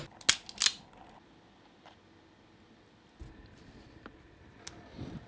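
Three sharp mechanical clicks in the first second, then quiet, with a faint low hum and a few weaker clicks from a little past halfway.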